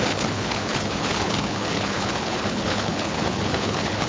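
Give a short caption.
Steady rushing background noise with a faint low hum. Through it, a few brief scratchy strokes of a marker writing on a whiteboard.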